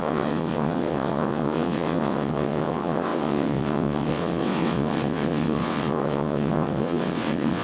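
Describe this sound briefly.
Passenger train rolling through the station, a steady rumble of wheels on rail.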